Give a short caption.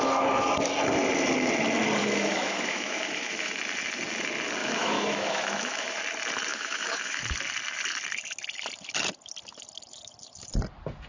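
Engine coolant draining out of an opened radiator drain plug and splashing into a container.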